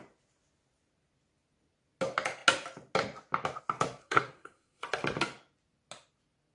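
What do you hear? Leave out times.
Kitchen handling clatter: irregular hard knocks, taps and scrapes of utensils and containers.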